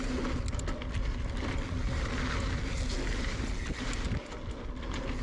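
NS Bikes Synonym mountain bike descending rough rocky singletrack at speed: wind buffeting the camera microphone, tyres rumbling over dirt and rock, and the bike rattling with sharp clicks from impacts.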